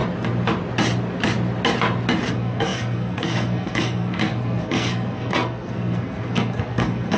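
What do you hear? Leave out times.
Two metal spatulas chopping and scraping chocolate-bar pieces into ice cream on the steel cold plate of a rolled-ice-cream pan.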